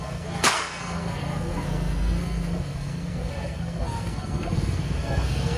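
Small underbone motorcycle engine running as the bike rides in, growing louder toward the end. A single sharp click comes about half a second in.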